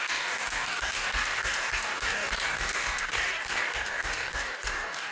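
Audience applauding. One pair of hands near the microphone stands out with about three claps a second. The applause dies away near the end.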